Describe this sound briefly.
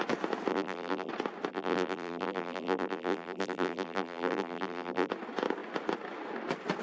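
Aerial fireworks display, with shells bursting in quick succession.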